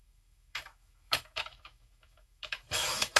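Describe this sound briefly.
Paper being cut to size with a craft cutting tool: a few light clicks and taps.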